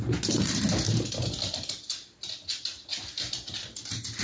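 A small dog's claws clicking rapidly on a hardwood floor as it runs, in quick light taps that are busiest in the first half.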